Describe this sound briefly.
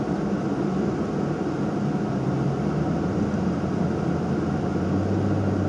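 Engine drone of a Nissan Fuga 350GT's 3.5-litre V6 with an aftermarket quad-outlet exhaust, heard from inside the cabin while driving, over steady tyre and road noise.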